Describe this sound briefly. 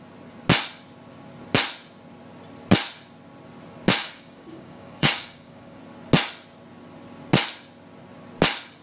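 Homemade Marx generator of about 200,000 volts discharging across a six-inch air gap.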